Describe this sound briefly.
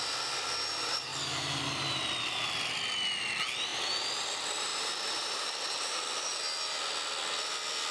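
Circular saw running and cutting into an Xbox 360 console's case. The motor's whine sinks in pitch as the blade bogs down in the cut and climbs back as it frees up, a few times over.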